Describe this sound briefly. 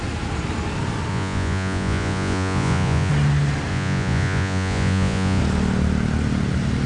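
Cars and motorbikes driving past through shallow floodwater across the road: engines running, their pitch rising and falling as they pass, with the hiss and splash of tyres in the water.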